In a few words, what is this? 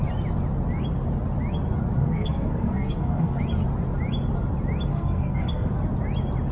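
animal call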